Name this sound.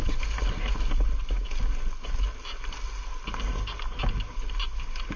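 dirt bike engine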